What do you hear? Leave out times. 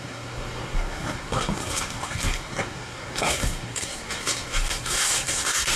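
Trading cards in plastic sleeves and hard top loaders being handled and set down on a table.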